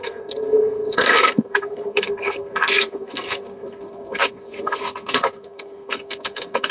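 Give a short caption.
Thin clear plastic egg shell and a hot glue gun being handled on a tabletop: a run of light plastic clicks, taps and crinkles.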